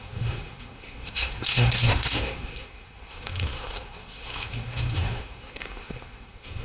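Small knife blade scraping a pinkish-red bar, shaving powder off it: a quick run of several scraping strokes about one and a half seconds in, then a few softer, sparser strokes.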